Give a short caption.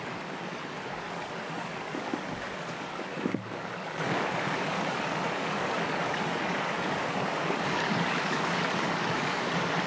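Shallow creek running over stones between icy, snow-covered banks: a steady rush of water that jumps abruptly louder or softer a few times. A few sharp clicks are heard.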